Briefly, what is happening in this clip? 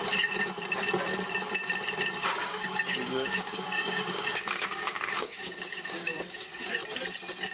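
KitchenAid stand mixer running, its beater churning the glass of smashed 40-watt halogen bulbs in a stainless steel bowl: constant rattling and clinking of glass shards against the metal over a steady motor hum.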